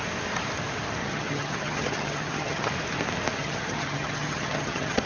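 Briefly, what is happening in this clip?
Steady rain falling, with many scattered drops ticking irregularly and a steady high-pitched hiss on top.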